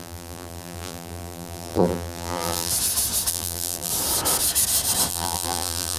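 A cotton rag rubbing leather dye into a quilted maple guitar top: a faint, fast, scratchy rubbing that starts about two and a half seconds in. Just before it, a single short knock.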